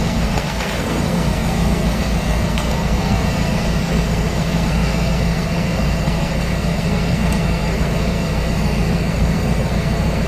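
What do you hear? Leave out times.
Steady low mechanical hum with a constant low drone, like a running engine or machine.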